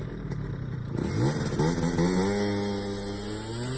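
Piaggio Zip scooter's 70cc two-stroke engine revving hard as it pulls away, its pitch climbing steeply for about a second and then holding high and steady as it rides off.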